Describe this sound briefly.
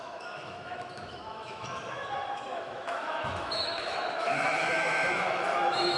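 Basketball bouncing on a hardwood court amid crowd and bench voices echoing in a large gym.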